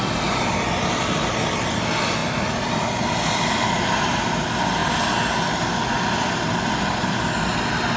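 Steady machine hum and rush of shop background noise, like a running fan or air-conditioning unit, even in level throughout.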